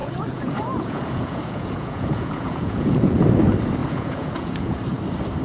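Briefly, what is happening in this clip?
Personal watercraft engine idling with a steady hum.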